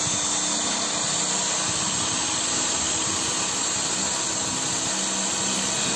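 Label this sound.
electric drill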